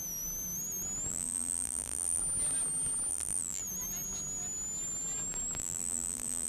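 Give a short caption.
Peugeot 106 XSI rally car heard from inside the cabin at full speed: a high whine climbs with the engine revs and drops sharply at each gear change, over a faint engine note. A few knocks come through from the road.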